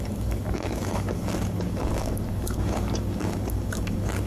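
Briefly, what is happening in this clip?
A person biting into a crispy fried McDonald's item, close to the microphone.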